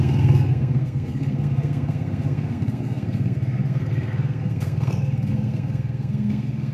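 A motor vehicle engine running steadily nearby at an even pitch, with a dog barking once near the end.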